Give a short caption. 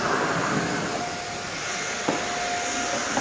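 Hand vacuum cleaner with an extension stick and floor nozzle running steadily as it is pushed over a hard floor.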